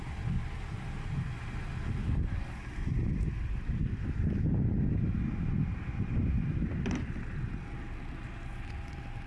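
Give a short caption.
Low, uneven rumble that swells and fades irregularly.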